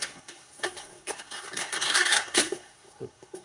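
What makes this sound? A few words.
tin can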